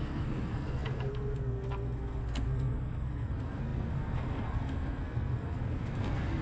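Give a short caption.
Steady low rumble of wind and wheel noise from a camera riding along a paved street, with scattered short clicks and rattles.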